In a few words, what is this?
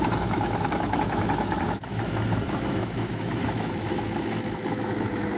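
bulldozer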